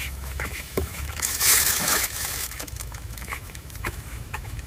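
Six-day-old rough collie puppies squirming on fleece and puppy pads: faint rustling and crinkling with scattered small clicks, and one louder rustle lasting under a second about one and a half seconds in.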